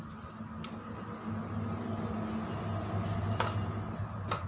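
A desk stapler clicking sharply three times, about half a second in and twice near the end, as banana-leaf folds are stapled, over a steady low hum.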